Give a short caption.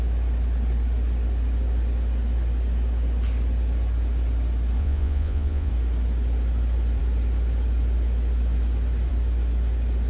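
A steady low rumble that does not change, with a few faint light clicks.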